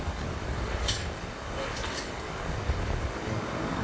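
Steady rumble and hiss of a mechanic's shop, with a sharp metallic clink about a second in and a lighter one about two seconds in.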